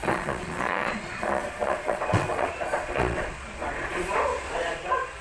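Indistinct voices of people off to the side, loudest near the start, with a sharp knock about two seconds in.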